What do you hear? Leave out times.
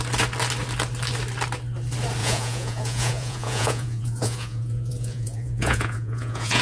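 Shopping bags and packaging crinkling and rustling as craft purchases are taken out, in irregular handling noises with a few sharper crackles.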